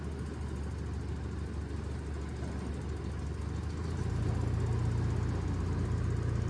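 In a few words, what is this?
train engine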